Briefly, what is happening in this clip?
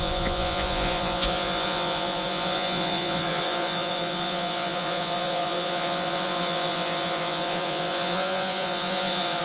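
DJI Phantom 4 quadcopter flying overhead, its four propellers giving a steady, many-toned buzz.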